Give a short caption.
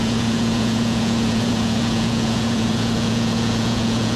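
Small high-wing propeller plane in flight, heard from inside the cabin: a steady, loud engine and propeller drone with a strong low hum over rushing airflow.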